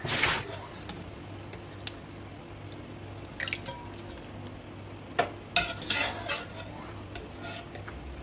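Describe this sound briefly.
Metal slotted skimmer scooping tangerine peels out of a pot of hot water and dropping them into a glass bowl of water: drips, small splashes and scattered clinks of metal on the pot and glass.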